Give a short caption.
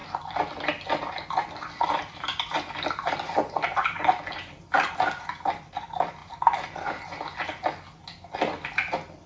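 Live small octopus squelching as it is pulled apart with chopsticks and fingers and slurped up close to the microphone: dense, rapid, sticky wet smacks and clicks.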